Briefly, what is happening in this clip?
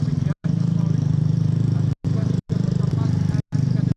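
A voice talking under a steady low rumble like an engine running close by.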